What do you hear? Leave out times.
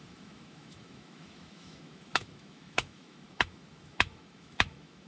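A wooden stake being hammered into the ground with a hand-held stone.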